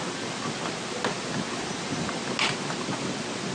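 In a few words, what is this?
click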